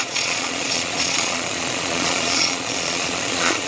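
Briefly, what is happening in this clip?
Wood lathe running while a hand-held turning chisel cuts a spinning wooden sofa leg: continuous scraping and shaving over the steady hum of the machine, in short repeated strokes.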